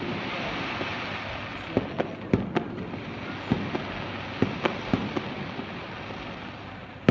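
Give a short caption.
Aerial fireworks display.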